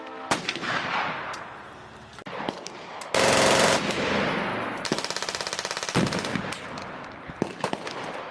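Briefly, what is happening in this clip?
Automatic gunfire with echoing tails.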